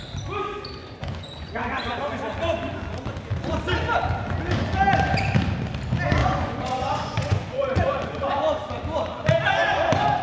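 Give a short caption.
Futsal match in a sports hall: players shouting to one another over the thud of the ball being kicked and bouncing on the wooden floor.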